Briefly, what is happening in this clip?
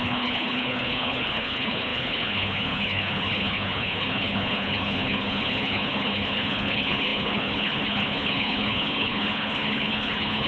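Vintage two-stroke Vespa scooter engine running steadily at speed under a loud hiss, pulling up a mountain climb.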